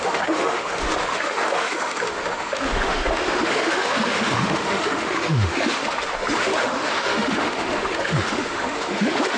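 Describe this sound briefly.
Fast river current rushing and splashing close to the microphone: a steady rush of water broken by many small splashes, as people wade waist-deep through it.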